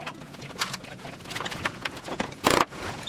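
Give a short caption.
Scattered workshop knocks and clicks.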